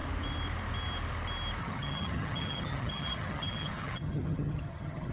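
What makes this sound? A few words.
reversing alarm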